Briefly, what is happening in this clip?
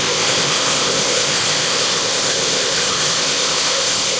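Handheld electric drill running at speed as it bores a mounting hole through a Fisher straight plow blade: a loud, steady whine.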